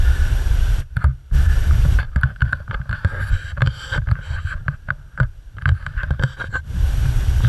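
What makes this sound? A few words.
wind noise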